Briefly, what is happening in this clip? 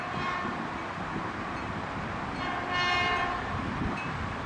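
Caltrain diesel locomotive's air horn sounding several blasts as the train approaches.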